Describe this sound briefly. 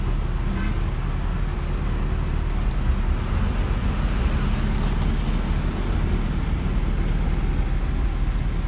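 Road traffic and car noise heard from inside a car in slow stop-and-go traffic: a steady low rumble.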